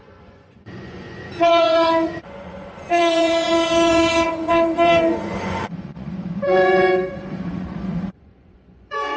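Diesel locomotive horns sounding in a string of blasts: a short blast about one and a half seconds in, a long loud blast, another short blast, and a new horn starting near the end. A low engine rumble from passing locomotives sits under the later blasts.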